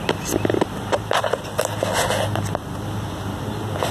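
Sharp scissors snipping the hair on a Miniature Schnauzer's ear: a string of about a dozen short, irregularly spaced snips.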